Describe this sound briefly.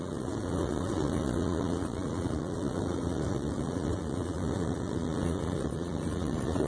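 Several quad ATV engines running steadily, mixed with wind rushing over the microphone.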